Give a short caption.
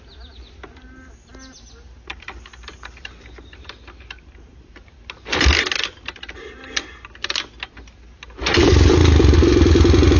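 1985 Honda XR350R's single-cylinder four-stroke RFVC engine being kick-started cold.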